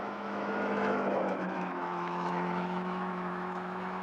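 A car engine running steadily with a low drone that drops a little in pitch about halfway through.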